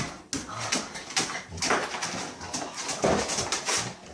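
A dog whimpering for treats, mixed with irregular crinkling and rustling as the treat packaging is handled.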